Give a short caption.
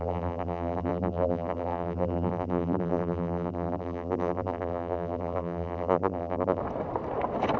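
Mountain bike rolling over rocky dirt singletrack: tyre noise with many small rattles and knocks from the bike over the rocks, and wind on the microphone.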